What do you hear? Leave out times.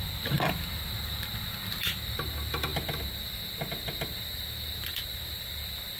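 Clicks of a long-nosed butane utility lighter being worked at a camp-stove burner.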